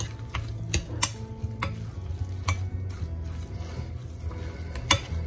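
Metal spoon stirring a raw ground-beef, rice and vegetable mixture in a ceramic bowl, with irregular sharp clinks of the spoon against the bowl. The loudest clinks come about a second in and again near the end.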